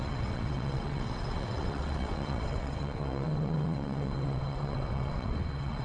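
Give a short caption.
Road traffic at a city intersection heard from a car waiting at a red light: cars passing across in front.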